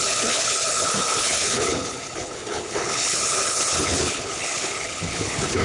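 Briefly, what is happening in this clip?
Can of expanding spray foam hissing as foam is forced through its straw tip into a hole drilled in a lawn mower tire, in two bursts.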